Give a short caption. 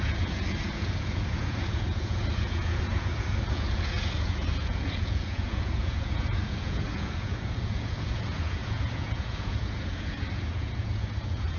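Canadian National diesel freight locomotives passing slowly at close range, their engines making a steady low drone.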